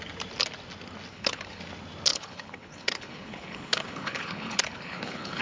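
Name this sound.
roller skis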